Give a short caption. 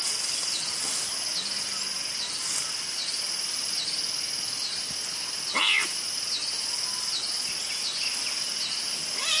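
Cat crying out while play-fighting with a dog.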